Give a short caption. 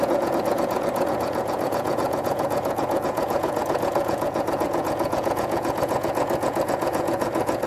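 Janome Horizon Memory Craft 8900 sewing machine running steadily in free-motion stitching, its needle pulsing rapidly as it sews yarn down through a couching foot.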